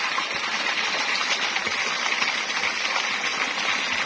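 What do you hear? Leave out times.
A jet of water pouring into a river, gushing and splashing steadily with no let-up.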